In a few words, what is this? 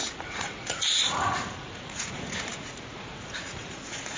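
paper money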